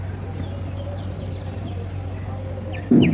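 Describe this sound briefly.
Birds chirping.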